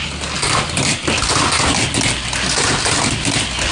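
Die-cast toy cars rattling along plastic track and round the spinning turbine wheel of a Hot Wheels Turbine Twister set: a fast, irregular clatter of clicks over a steady low hum.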